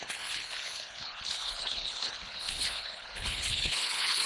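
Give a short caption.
Meat and vegetables frying on a round hotplate over a campfire, a sizzle that swells and fades.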